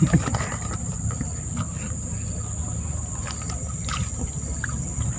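Insects chirring in one steady high-pitched drone, with a few faint ticks over it.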